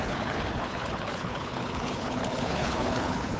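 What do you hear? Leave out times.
Convoy of Jeeps driving past on a gravel road.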